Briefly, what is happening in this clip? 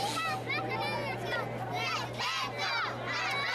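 A group of young children's voices raised together in chorus, many voices overlapping, with a steady low hum underneath.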